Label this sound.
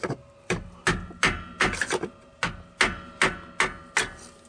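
hammer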